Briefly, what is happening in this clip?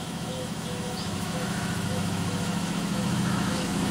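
A low, steady mechanical hum that slowly grows louder.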